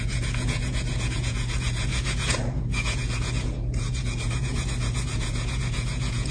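Onion rubbed back and forth on a flat metal hand grater, a faint, steady rasping scrape with two short breaks around the middle.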